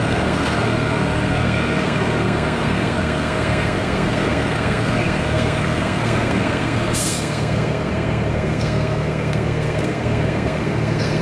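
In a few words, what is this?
machinery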